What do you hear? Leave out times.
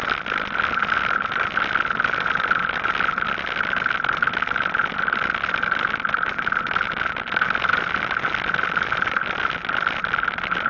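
Steady rolling noise of an e-bike ride on tarmac: tyre noise and wind on the microphone, even and unbroken, with a constant hum in the upper-middle range.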